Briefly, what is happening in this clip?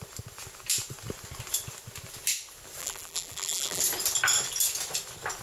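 Metal caving gear clinking and scraping against rock as a caver climbs through a narrow passage.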